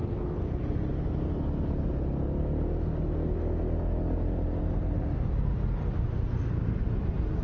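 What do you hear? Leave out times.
Motor scooter engine running on the move, with road and wind noise.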